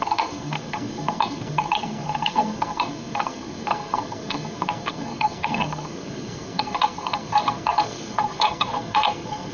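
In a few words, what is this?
sharpening jig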